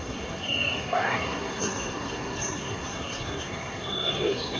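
Small songbirds chirping and calling in short, high notes over a steady outdoor hiss, with a brief lower voice-like sound near the end.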